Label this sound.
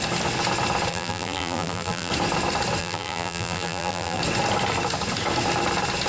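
spinning wheel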